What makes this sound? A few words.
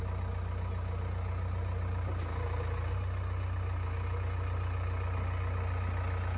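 backhoe loader engine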